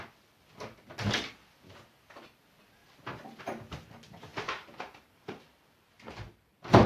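A string of irregular short knocks and clatters, about a dozen, with the loudest near the end.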